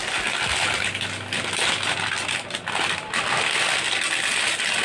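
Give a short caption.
Metallised foil snack packet crinkling as it is snipped open with scissors and handled.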